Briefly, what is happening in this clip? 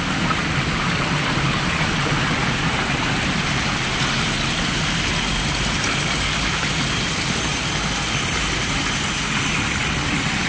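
Steady splashing of a fountain's stream of water pouring from a statue's jar into a pool.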